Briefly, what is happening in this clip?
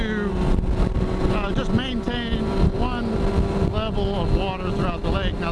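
Suzuki GSX-R sport bike's inline-four engine accelerating through the gears.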